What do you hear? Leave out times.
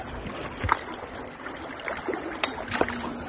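Shallow water splashing and trickling around a wading angler's legs and a landing net.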